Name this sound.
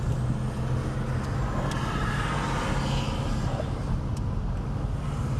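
truck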